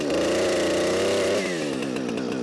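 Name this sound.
chainsaw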